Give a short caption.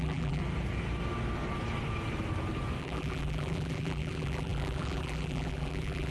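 Steady street traffic noise from passing motor vehicles.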